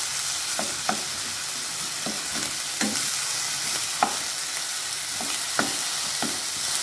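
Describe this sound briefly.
Minced pork and baby corn sizzling steadily in a hot pan while a wooden spatula stirs and scrapes through them, with now and then a sharp knock of the spatula against the pan.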